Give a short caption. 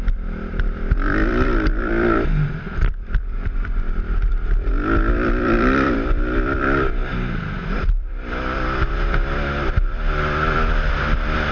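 Honda CRF150 dirt bike's single-cylinder four-stroke engine revving hard around a motocross track. Its pitch climbs and falls again and again with brief breaks as the rider accelerates and backs off.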